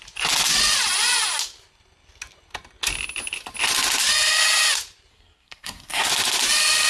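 Cordless impact driver with a socket bit turning a bolt on a Ford 3-valve cam phaser, in three short runs of one to two seconds each, and a fourth starting at the very end. Each run opens with a rapid clicking rattle and goes on as a motor whine that bends in pitch.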